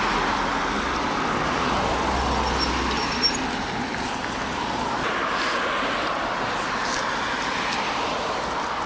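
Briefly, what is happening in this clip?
Road traffic noise, with vehicles passing one after another as slow swells in a steady rush.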